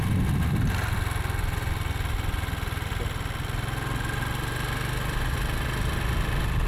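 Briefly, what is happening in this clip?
Vehicle engine running steadily with a low rumble and road and wind noise, as from a vehicle moving along the road.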